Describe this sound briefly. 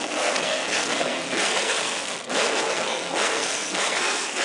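Heavily modified Nissan Silvia's engine revving hard in repeated bursts, with loud crackling from the exhaust.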